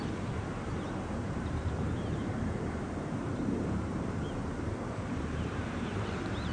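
Steady low outdoor rumble of wind and distant road traffic, with faint short bird chirps now and then and a few more together near the end.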